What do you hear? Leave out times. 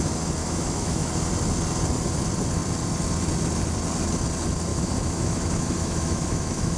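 Cruiser motorcycle engine running under way, with wind rushing past.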